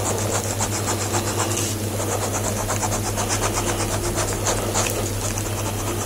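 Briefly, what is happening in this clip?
Ballpoint pen scratching on sketchbook paper in many short, quick hatching strokes, faint, over a steady low hum.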